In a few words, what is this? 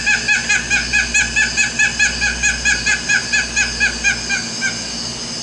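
animal call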